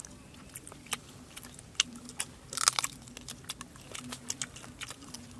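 Close-up chewing and crunching of cooked bat meat and small bones, in scattered sharp crunches with a denser cluster about two and a half seconds in.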